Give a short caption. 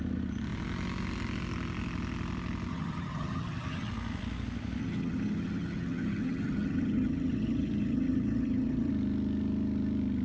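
ATV engine running under throttle, its pitch rising and falling as the rider speeds up and eases off.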